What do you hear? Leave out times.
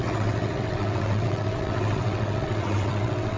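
Tractor engine running steadily while driving a New Holland 311 small square baler picking up hay, with the baler's mechanism adding a regular beat.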